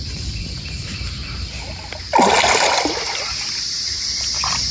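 Shallow water sloshing in one brief splash about two and a half seconds in, over a steady high drone of insects.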